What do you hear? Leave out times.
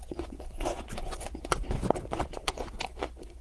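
Close-up chewing and crunching of a mouthful of crisp salad lettuce, with irregular crisp crackles throughout, mixed with a metal fork clicking and scraping in a plastic takeout container.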